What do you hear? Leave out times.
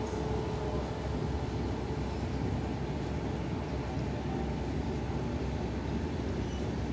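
Passenger coaches of an Indian Railways express rolling past with a steady rumble of wheels on rail.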